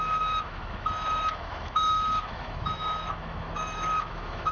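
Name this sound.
backup alarm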